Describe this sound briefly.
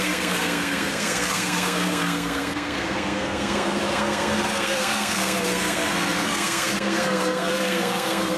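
Several winged sprint cars' V8 engines running together on a dirt oval, their pitch rising and falling as the cars circle the track.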